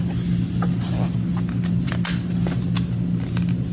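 Picture-book page being turned by hand: a few short paper rustles and clicks, the loudest about two seconds in, over a steady low hum.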